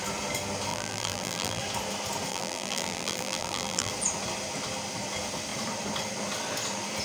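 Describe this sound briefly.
Steady low hum of a front-loading washing machine that is switched on.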